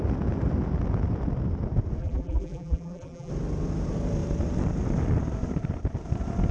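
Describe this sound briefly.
Go-kart's small petrol engine running flat out from the driver's seat, its pitch climbing in long sweeps as it accelerates down the straights and dropping back into the corners. Heavy wind buffeting on the microphone runs under it.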